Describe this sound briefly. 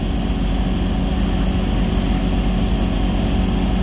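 Car interior noise while driving on a highway.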